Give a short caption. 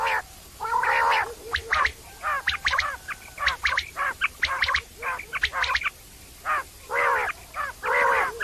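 Quail calling the 'wong wong' call: a dense run of short, repeated, overlapping calls.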